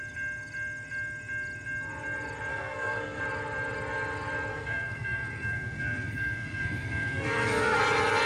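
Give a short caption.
A railroad crossing bell rings steadily while a Norfolk Southern freight train approaches, sounding its horn in two long blasts.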